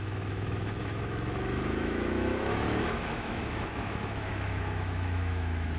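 BMW F800 GS parallel-twin engine pulling in second gear as the bike speeds up gently, its steady note rising a little in pitch partway through.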